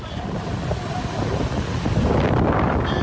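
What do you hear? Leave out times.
Auto-rickshaw engine running as it drives.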